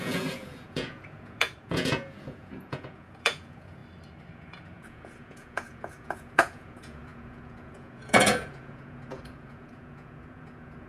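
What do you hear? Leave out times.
A hand rubbing oil over a metal baking tray, with irregular clinks, knocks and scrapes of a whisk and spoon against the tray and mixing bowl as the batter goes in.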